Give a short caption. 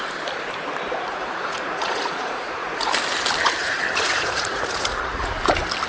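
Shallow creek water running steadily over riffles.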